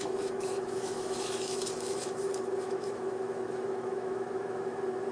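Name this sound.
paper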